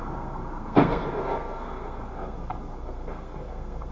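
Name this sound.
car interior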